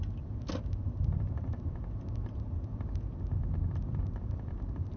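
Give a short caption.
Car cabin noise while driving: a steady low engine and road rumble.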